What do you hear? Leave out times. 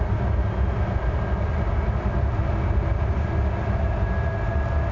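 EF class electric locomotive running at speed, heard from inside its cab: a steady low rumble of wheels on rail with several whining electrical tones.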